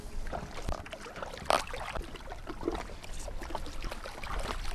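Wind buffeting the microphone with a steady rumble, over scattered short knocks and scrapes, the sharpest about two seconds in.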